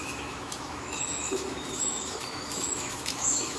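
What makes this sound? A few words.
bird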